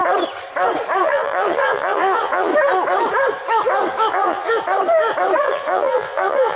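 A pack of hounds barking and baying at a black bear treed above them, in rapid overlapping calls from several dogs without a break. This is the tree bark that tells the hunter the bear is treed.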